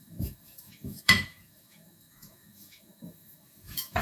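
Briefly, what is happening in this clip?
A spoon clinking and scraping against a bowl while stirring dry flour and spice powder together.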